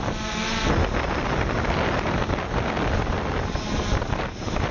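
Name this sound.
drone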